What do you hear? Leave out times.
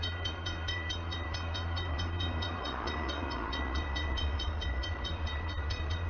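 VIA Rail's The Canadian (train No. 1) approaching and passing.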